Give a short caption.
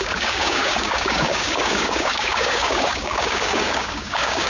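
Water sloshing and splashing irregularly as legs wade through a shallow stream, over the stream's trickle.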